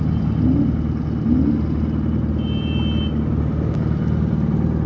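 Royal Enfield motorcycle engine idling with a steady low rumble. A vehicle horn toots once, briefly, about three seconds in.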